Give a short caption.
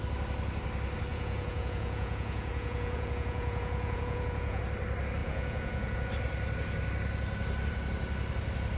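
Steady rumble of a vehicle in motion, heard from a seat on board.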